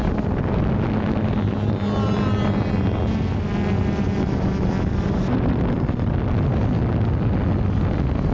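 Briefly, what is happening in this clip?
Multirotor drone's motors and propellers humming steadily, the pitch briefly rising and falling a few times.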